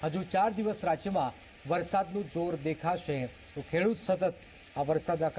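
A newsreader's voice speaking over a steady hiss of falling rain.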